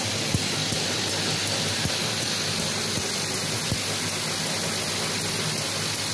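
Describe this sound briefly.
Vibratory bowl feeder of a pharmaceutical tablet strip packing machine running, hundreds of tablets jostling against the stainless-steel bowl in a steady hissing rattle.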